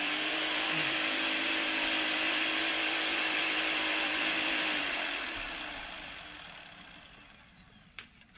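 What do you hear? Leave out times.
Handheld electric jigsaw running with its blade driving a rod pendulum up and down fast, a Kapitza pendulum.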